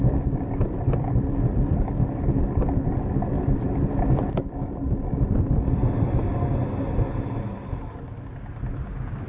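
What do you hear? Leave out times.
Wind buffeting the microphone of a camera mounted on a moving bicycle.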